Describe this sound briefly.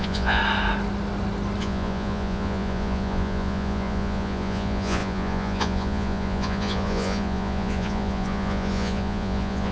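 Steady low electrical hum over a background hiss, with a few light clicks of a spoon against dishes.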